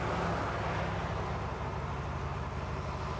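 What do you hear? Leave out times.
Highway traffic noise.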